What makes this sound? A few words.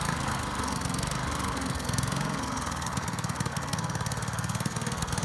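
lawn mower engine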